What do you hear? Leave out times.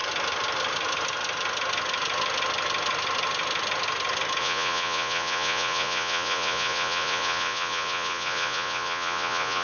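Mitsubishi Strada Triton's four-cylinder diesel engine idling rough, with a steady, rapid 'tak-tak-tak' knock that goes on while the injectors are unplugged one at a time. The mechanic suspects injector number 1 as the cause of the knock.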